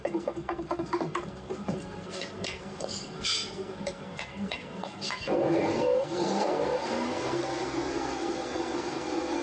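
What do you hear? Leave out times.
A spoon scraping and tapping against a steel pan as a thick purée mixture is knocked into a blender jug.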